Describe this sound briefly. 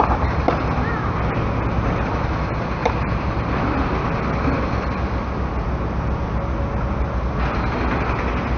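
Sharp leather smacks from a softball catcher's mitt.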